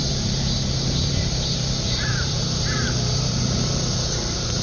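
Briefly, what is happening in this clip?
Outdoor ambience.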